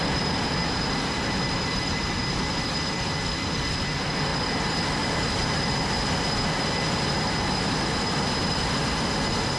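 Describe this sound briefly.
Jet engines running on an aircraft carrier flight deck: a steady, loud rushing roar with a high turbine whine on top.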